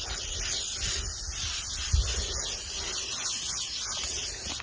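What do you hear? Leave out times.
Aerosol can of Amsoil Mudslinger spraying with a steady hiss, in long bursts with short breaks.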